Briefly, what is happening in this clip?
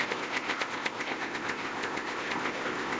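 Steam road locomotive running along the road, a steady loud mechanical clatter from its engine and running gear.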